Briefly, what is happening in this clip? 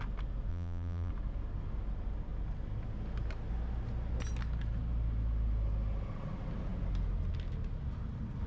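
A motor vehicle engine running with a steady low hum, with a few sharp clicks.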